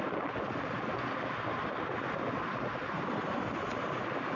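Wind buffeting the microphone: a steady rushing noise with no distinct event in it.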